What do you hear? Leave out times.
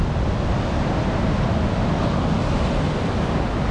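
Rough Arabian Sea surf breaking and washing up a sandy beach in a steady roar, with wind rumbling on the microphone.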